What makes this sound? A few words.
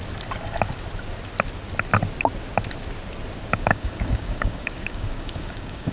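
water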